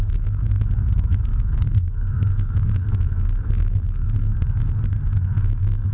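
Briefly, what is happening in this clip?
Honda Civic heard from inside the cabin while driving: a steady low engine and road rumble.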